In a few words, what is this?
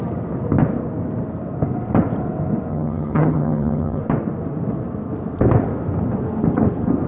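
fireworks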